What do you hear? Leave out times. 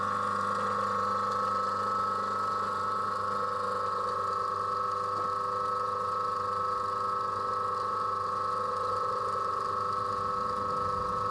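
AEI AC electric motor running steadily with no load on its bare shaft, giving a steady high whine over a low hum.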